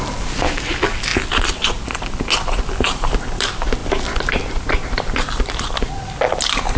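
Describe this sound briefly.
Close-up eating sounds of a person biting into and chewing a large slice of chocolate sponge cake: many small moist clicks and mouth noises throughout. A steady low hum runs underneath.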